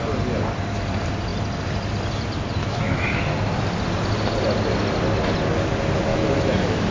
Plateia Neou Frouriou, Corfu, Greece - New Fortress Square - Πλατεία Νέου Φρουρίου
People are talking. The sound of a vacuum cleaner coming from a nearby bar. The square is situated next to Xenofontos street.